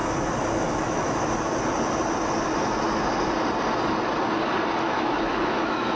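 Steady cockpit noise of a fighter jet in flight: an even rush of engine and airflow, with a steady hum underneath.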